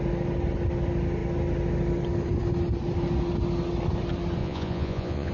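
Wind buffeting the microphone outdoors: a low rumbling haze with a steady hum beneath it and a few faint knocks.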